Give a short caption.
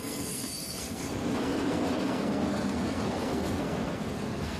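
Freight train of autorack cars rolling past at close range: a steady loud rumble of steel wheels on the rails.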